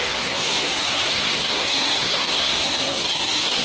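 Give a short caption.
Waterfall cascading down rock: a steady, unbroken rushing of white water.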